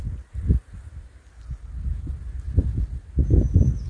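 Irregular low rumbling thumps of wind buffeting and handling noise on a handheld phone microphone, busier near the end.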